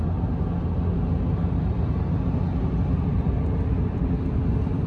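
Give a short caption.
Steady running rumble inside a moving vehicle at speed.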